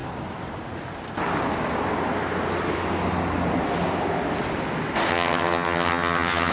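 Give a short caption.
Heavy KAMAZ trucks and a NEFAZ city bus, running on compressed natural gas, driving past with steady engine and road noise.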